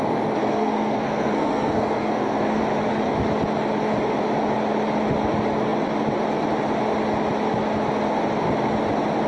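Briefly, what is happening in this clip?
Hurricane-force wind and wind-driven rain rushing steadily through a building's entryway, with a steady low hum underneath.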